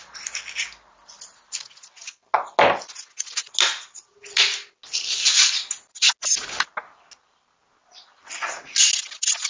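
Hand-work noises as parts are fitted to a motorcycle handlebar and its brake lever: irregular clicks, scrapes and rubbing, with the sharpest click about four and a half seconds in.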